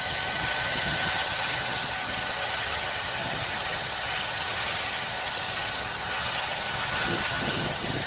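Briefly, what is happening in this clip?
Rolls-Royce Spey turbofan engines of a Hawker Siddeley Nimrod running steadily on a ground run: a high whine over a rush of air.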